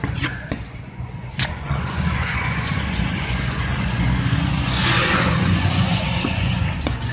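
Motor vehicle engine running close by, a steady low rumble, with a few sharp knocks scattered through it.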